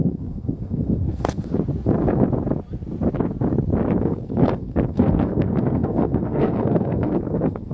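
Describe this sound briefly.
Wind buffeting the camera's microphone in gusts, a rough rumbling noise that swells and eases, with crackles through it.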